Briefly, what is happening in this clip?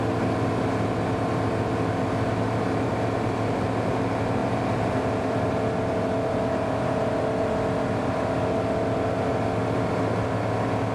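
Steady drone of a Kitfox light aircraft's engine and propeller in flight, first heard inside the cabin.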